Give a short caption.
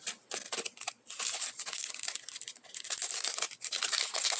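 Clear plastic packaging crinkling and tearing as hands open packs of sticker sheets, in dense crackly bursts.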